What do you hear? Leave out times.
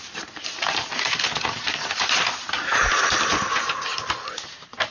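Folded sheets of printer paper being unfolded and handled, rustling and crackling in many short crinkles.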